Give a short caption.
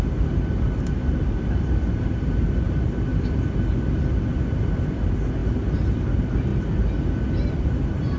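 Steady cabin noise inside a jet airliner in flight, heard from a window seat beside the wing-mounted turbofan engine. It is a loud, even low rumble with a steady high engine whine on top.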